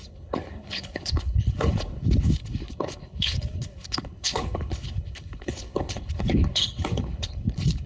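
Tennis rally: sharp pops of racket strings striking the ball and the ball bouncing on a hard court, about one every second or so. Between them come the player's footsteps, low thuds and squeaks of shoes shuffling on the court surface.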